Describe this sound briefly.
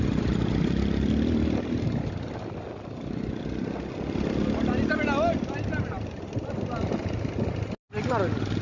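Motorcycle engine running while riding along a rough dirt road, its note easing off and picking up again several times as the throttle is worked.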